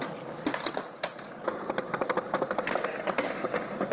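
Skateboard wheels rolling over pavement, with a rapid run of sharp clacks about one and a half to two and a half seconds in; the sound cuts off suddenly near the end.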